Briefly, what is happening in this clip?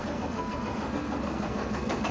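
Engine of a wooden river car ferry running with a steady fast pulse.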